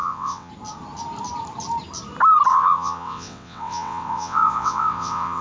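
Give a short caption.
Zebra dove (perkutut) singing its rolling, trilled coo over and over.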